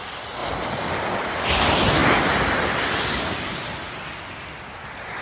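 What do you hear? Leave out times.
Sea waves breaking on a shore.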